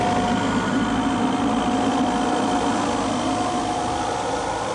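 Multihog CV compact suction sweeper running as it sweeps: a steady drone of its engine and suction fan, with a faint steady whine.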